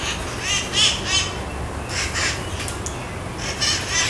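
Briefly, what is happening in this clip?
Wild red-masked parakeets (cherry-headed conures) calling repeatedly in short calls.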